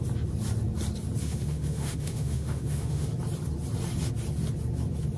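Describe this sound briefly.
Polyester fiberfill being pushed and packed into a muslin fabric snowman body by hand: soft scratchy rustling and rubbing of fabric and stuffing over a steady low hum.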